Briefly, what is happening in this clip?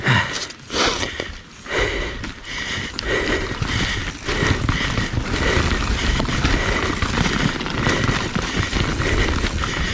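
Mountain bike being ridden down a rough, rocky trail: a steady rush of tyre and wind noise with frequent small knocks and rattles from the bike over the rocks.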